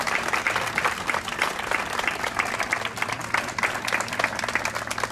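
Audience applauding, with individual hand claps standing out in the clapping.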